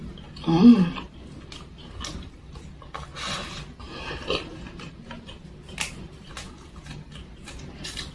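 Close-up mouth sounds of chewing tender chicken: wet smacking and clicking of lips and tongue, with a brief hum about half a second in.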